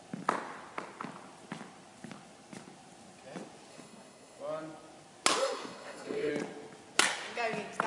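Badminton racket strings striking a shuttlecock: two sharp cracks about a second and a half apart in the second half, with a weaker tap early on.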